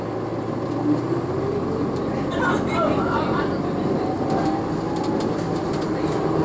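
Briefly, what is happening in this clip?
Cabin sound of a Nova Bus LFS hybrid bus with a Cummins ISL9 diesel and Allison EP40 hybrid drive.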